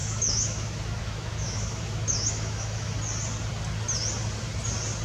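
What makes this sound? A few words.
bird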